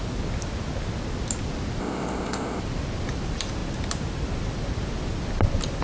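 Scattered computer mouse clicks and a keyboard key press, sharp and faint over a quiet room hiss, with one louder click about five seconds in.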